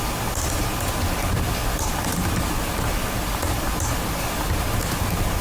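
Computer keyboard typing: irregular, scattered key clicks, some sharper than others, over a low steady hum.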